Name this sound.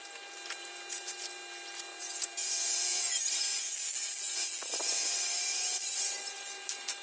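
angle grinder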